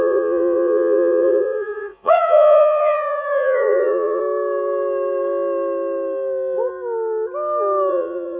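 Wolf-style howling from several voices at once, long held notes at different pitches. They break off about one and a half seconds in, then a new chorus swoops up and slowly sinks, with brief pitch breaks near the end.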